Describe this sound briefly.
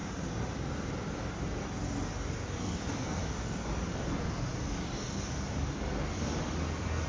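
Class 303 electric multiple units running slowly over station pointwork: wheels clattering over rail joints.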